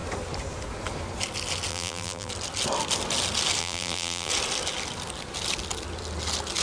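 Soft handling noises: a plastic bag rustling and crinkling with small ticks as hands press pieces of orange into raw seasoned pigeons, over a steady low outdoor background rumble.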